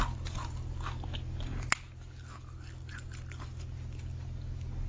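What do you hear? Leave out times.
Close-up crinkling, crunching and clicking of Kinder Joy egg packaging and plastic capsules being handled and opened.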